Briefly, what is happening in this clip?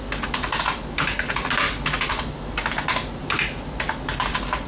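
Typing on a computer keyboard: an irregular run of key clicks, a few of them louder than the rest.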